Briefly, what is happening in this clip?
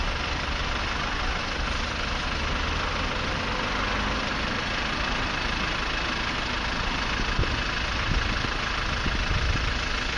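Twin 12V electric air compressors running steadily, pumping up the air beams of an inflatable tent.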